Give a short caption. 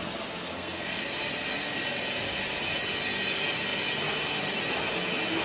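Hose-fed hand tool working a steel beam: a steady hiss with a high-pitched whine.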